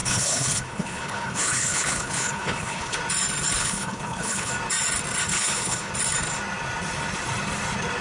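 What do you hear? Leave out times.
Wood lathe running steadily while a hand chisel cuts into a spinning wooden stair baluster, a rasping scrape of steel on wood.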